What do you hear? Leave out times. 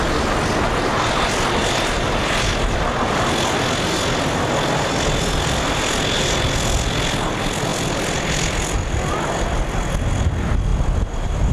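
Bell Boeing MV-22B Osprey tiltrotor flying in helicopter mode.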